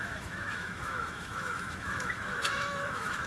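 Birds calling over and over in a steady chorus, with a brief click about two and a half seconds in.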